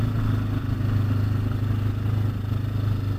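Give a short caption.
An ATV engine running steadily while riding along a trail.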